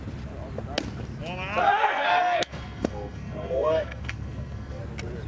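A voice shouting a long, drawn-out call at a baseball game, then a shorter shout about two seconds later, over a steady low outdoor rumble. There is a sharp crack about half a second in, and another as the long shout cuts off suddenly.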